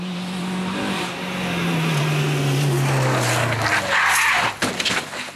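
Rally car passing close at high revs, its engine note falling in pitch as it goes by and away. This is followed by tyre and gravel noise and a run of sharp knocks as the car runs wide off the tarmac onto the dirt verge.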